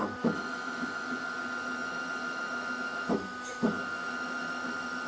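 NEMA 23 stepper motors on a Taig 5019CR CNC mill moving the table along its ball screws on the mill's first powered test: a steady whine, with short sliding pitch sweeps as each move starts and stops, twice near the start and twice past the middle.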